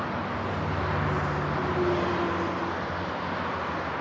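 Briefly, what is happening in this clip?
Road traffic heard from a moving vehicle on a multi-lane road: steady road noise, with the engines of passing cars swelling and fading.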